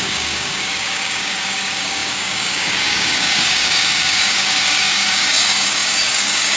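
FİMAKSAN Fİ.120/HDG hydraulic vertical band saw running as a log on the carriage is fed through the blade, a steady hiss of the band cutting wood. It grows louder about two and a half seconds in, and a high whine joins near the end.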